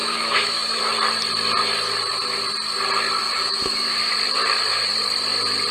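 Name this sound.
frog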